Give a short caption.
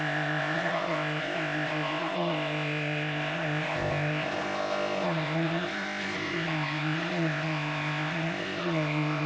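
Echo CS-590 Timberwolf two-stroke chainsaw with a 20-inch bar running at full throttle under load as it cuts through a large log.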